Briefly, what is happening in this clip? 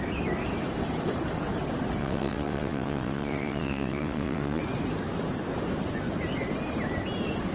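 Water rushing steadily over rocks in a river.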